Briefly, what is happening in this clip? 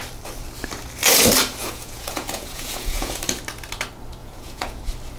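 Hook-and-loop straps of an ankle brace being pulled and fastened.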